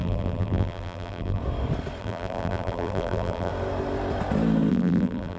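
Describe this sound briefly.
Beta RR 300 single-cylinder two-stroke engine revving up and down under throttle, its pitch climbing repeatedly and falling back.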